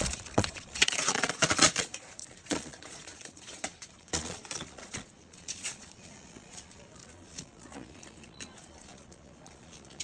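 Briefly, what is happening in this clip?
Cardboard packaging being handled: a boxed helmet is pulled out of a cardboard shipping carton and set down.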